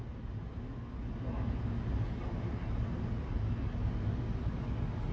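Steady low rumbling background noise with a faint low hum, getting slightly louder about one and a half seconds in.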